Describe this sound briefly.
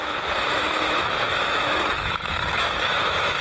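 Onboard sound of an HPI WR8 Flux 1/8-scale brushless electric RC rally car driving: a steady rush of motor, drivetrain and tyre noise with frequent knocks as the chassis hits bumps.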